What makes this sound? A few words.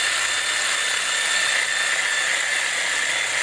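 reciprocating saw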